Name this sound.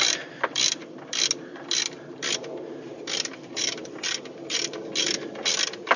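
ratchet wrench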